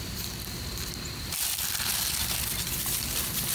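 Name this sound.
rustling bag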